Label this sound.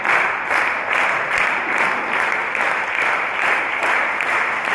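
clapping crowd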